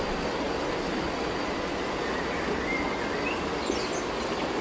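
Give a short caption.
Steady outdoor rushing noise with a few short bird chirps scattered through it.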